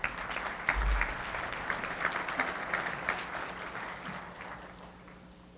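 Congregation applauding after a prayer's closing amen, many hands clapping and dying away over about five seconds.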